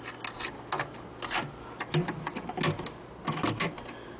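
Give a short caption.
Scattered clicks, taps and knocks from an antique Singer 66K hand-crank sewing machine and its wooden case being handled, coming at uneven intervals rather than the steady rhythm of the machine running.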